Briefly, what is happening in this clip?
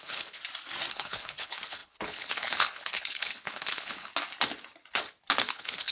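Bubble-lined paper padded envelope crinkling and rustling as it is handled, cut along its sealed end with a utility knife and pulled apart by hand. The crackling is irregular.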